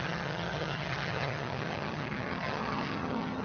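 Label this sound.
race truck engine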